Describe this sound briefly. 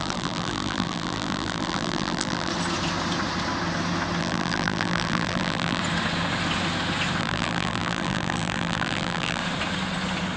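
Komatsu D85E-SS crawler bulldozer's diesel engine running steadily under load as the dozer pushes earth with its blade.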